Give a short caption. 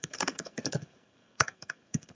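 Computer keyboard typing: faint, quick runs of keystrokes broken by short pauses.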